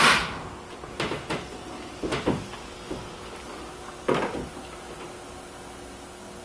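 Pneumatic fastener gun firing into the plywood wrap panel: a sharp shot just after the start and another near the end, each with a brief hiss, and lighter knocks in between. Its line pressure is running a little low: not quite enough air to drive the fastener fully.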